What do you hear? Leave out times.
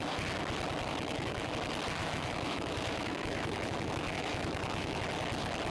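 Homemade U-shaped valveless pulse jet ("explosive resonator" engine) running loudly and steadily, its rapid combustion pulses merging into a continuous buzzing roar.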